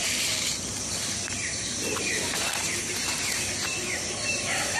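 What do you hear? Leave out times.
Notebook pages being handled and turned.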